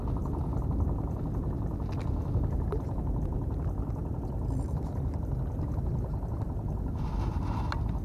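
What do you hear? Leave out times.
Steady low rumble with a faint engine hum from a distant boat, and a few light clicks from the spinning rod and reel being handled.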